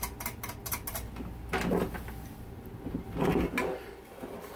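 Handling noise from a metal radio-phonograph chassis on a workbench: a run of small clicks and rattles, then a few short knocks as the chassis is shifted and turned.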